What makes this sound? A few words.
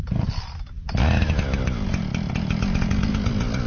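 chainsaw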